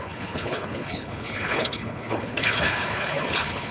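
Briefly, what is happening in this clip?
Construction manlift (rack-and-pinion hoist) machinery working.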